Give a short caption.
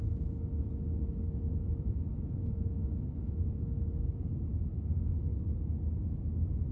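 Steady cabin noise inside an Airbus A320-232: the even rumble of airflow and its IAE V2500 engines, with a faint steady hum above it.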